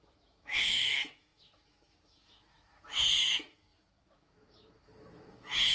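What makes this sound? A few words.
wombat, kookaburra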